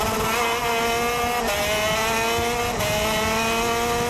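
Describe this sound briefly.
TM 125cc two-stroke KZ2 shifter kart engine at racing speed, heard from on board, its pitch repeatedly climbing and falling with throttle and gear changes.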